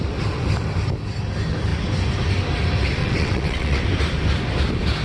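Freight train of flatcars, a tank car and covered hoppers rolling past close by: steel wheels rumbling steadily on the rails with a clickety-clack over the rail joints.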